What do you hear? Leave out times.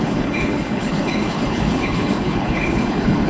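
Commuter train pulling into the station past the platform.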